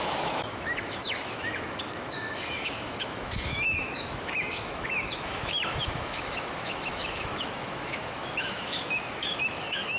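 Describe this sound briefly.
Gray catbird singing: a long, rambling run of varied short squeaky and whistled notes with scarcely a pause. A few low thumps come through now and then.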